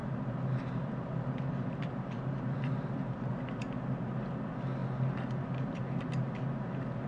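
Steady low hum with faint, scattered small clicks and ticks as diagonal cutters grip and twist a surface-mount electrolytic capacitor off a circuit board's pads.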